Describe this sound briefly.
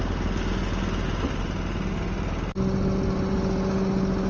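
Small gasoline engine of a walk-behind concrete power trowel running steadily.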